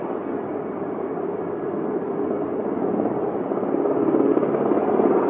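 Helicopter in flight, heard from a distance as a steady rotor and engine noise that grows louder about three and a half seconds in.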